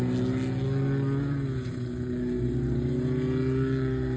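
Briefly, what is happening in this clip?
Folkrace cars racing around the track: a steady engine drone whose pitch drifts slowly up and down as the drivers accelerate and lift.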